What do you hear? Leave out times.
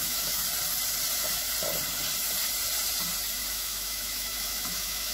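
Diced green apple sizzling in a hot stainless steel pot, a steady hiss, with the spatula stirring and lightly knocking against the pot now and then.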